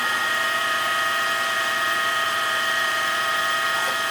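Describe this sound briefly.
Home-made CNC lathe running an automatic machining cycle.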